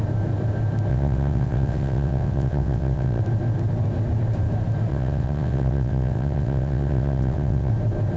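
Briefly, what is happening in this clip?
Zurich VBZ tram heard from inside just behind the driver's cab while running along the track: a steady low hum with rolling noise and a faint whine.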